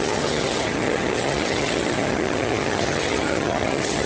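Automatic packing line running on a factory floor: conveyor belts and packaging machinery making a loud, steady mechanical noise.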